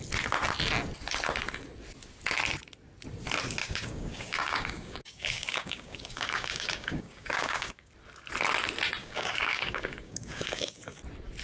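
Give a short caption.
Dried plaster clay coating a balloon being cracked and crushed by hand.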